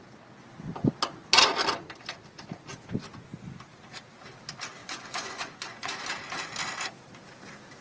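Small metal clicks and rubbing as fingers thread a nut onto a car hood pin's threaded stud, with a louder rustling scrape about one and a half seconds in and a run of quick light clicks later on.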